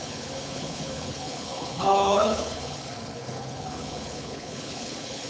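A man's voice speaking one short drawn-out word about two seconds in, over a steady low background rumble.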